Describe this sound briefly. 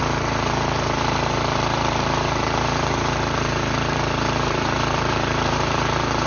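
Toro Power Max 828 two-stage snowblower's engine running steadily as the machine cuts through deep, heavy wet snow.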